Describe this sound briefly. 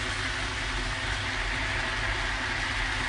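Kering tempe (tempe strips, peanuts and sweet soy sauce) sizzling as it is stir-fried in a non-stick wok, with a steady hum underneath and a few light knocks of the silicone spatula against the pan.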